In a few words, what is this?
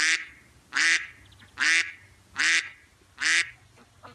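duck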